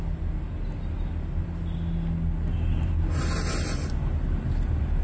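A black bear wading and settling in a swimming pool: water moving around it under a steady low rumble, with one short hissing burst, under a second long, about three seconds in.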